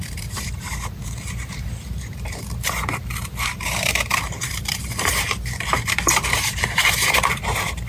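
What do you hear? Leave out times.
Scissors snipping paper in short, irregular cuts: fussy cutting close around a printed picture.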